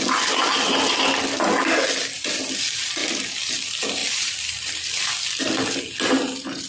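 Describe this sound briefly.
Metal spoon stirring and scraping scrambled egg and spice powders around a hot metal kadai, with a steady frying sizzle and repeated clinks of the spoon against the pan.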